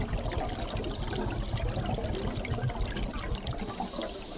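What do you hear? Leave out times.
Scuba diver breathing through a regulator underwater.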